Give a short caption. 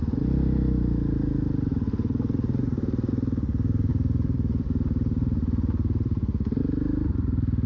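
Dirt bike engine heard from on board while the bike is ridden over a muddy track, the revs rising and falling with the throttle.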